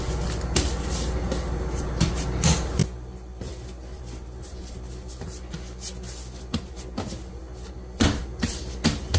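Hands slapping and pressing soft yeast bread dough flat on a floured countertop to knock the air out of it: a few scattered slaps and taps, the loudest a little under three seconds in and again about eight seconds in.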